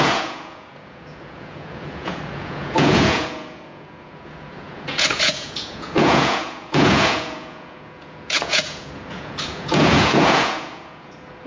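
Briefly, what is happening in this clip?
Gunshots in an indoor shooting range.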